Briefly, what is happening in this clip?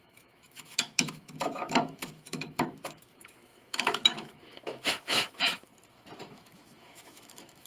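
A hand tool scraping and rubbing through oak chips and splinters, clearing them out of a narrow slot in a piano case.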